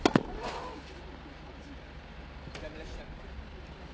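Tennis ball struck hard with a racket right at the start, followed about a third of a second later by two sharp knocks in quick succession, then a brief voice. A steady low rumble runs underneath.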